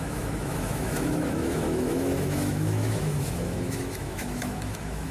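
Road traffic: a motor vehicle's engine running with a steady low hum that swells about two and a half seconds in, and a few short clicks between three and a half and four and a half seconds in.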